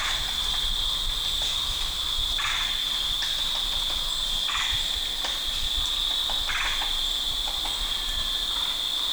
Soundscapes > Nature
Afternoon Woods in October - Midwest US (loop)
Sat out in the middle of a nature preserve in northern Indiana with my Clippy EM272 stereo mics plugged into a Tascam X6. You can hear cars and a train in the distance at times but I did some light processing to remove most of it. Loops seamlessly. The leaves are just starting to change colors and fall down when the wind picks up. You can hear chipmunks chirping, squirrels bickering, woodpeckers slowly bonking at the trees, and other birds singing at times all while the crickets and katydids provide a constant ambience.
ambiance, ambience, ambient, autumn, bickering, birds, call, chipmunk, chipmunks, clippy, clippys, crickets, em272, fall, field-recording, forest, katydids, leaves, loop, nature, peck, portacapture, squirrels, tascam, trees, wind, woodpecker, woodpeckers, woods, x6